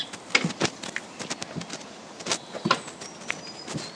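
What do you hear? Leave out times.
Irregular sharp taps of a walking cane and rubber-booted footsteps on concrete steps, with birds chirping faintly.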